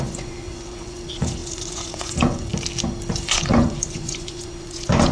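Wooden spoon stirring and breaking up lumps of cottage cheese in hot milk in an enamel pot: irregular wet squelches and sloshes, over a faint steady hum. The curds are being heated until the milk separates into whey.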